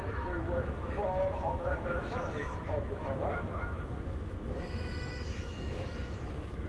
Silverstone Circuit, Towcester, UK - British Motorcycle Grand Prix 2018 ... moto grand prix ...
British Motorcycle Grand Prix 2018 ... moto grand prix ... qualifying two ... national pits straight ... lavalier mics clipped to baseball cap ...